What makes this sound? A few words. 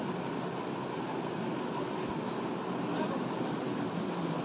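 room noise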